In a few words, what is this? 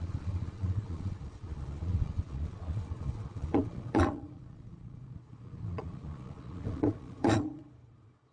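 hammer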